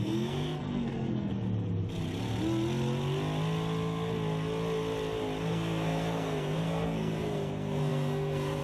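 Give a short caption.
Lifted square-body Chevy pickup's engine driving through a mud pit.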